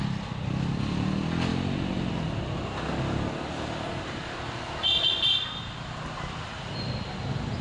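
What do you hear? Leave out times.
Honda ADV 150 scooter's single-cylinder engine running through city traffic, its pitch rising and falling with the throttle over steady road and wind noise.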